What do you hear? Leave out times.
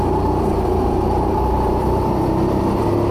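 Go-kart engine running at racing pace on an indoor kart track, its pitch rising and falling with the throttle through the corners.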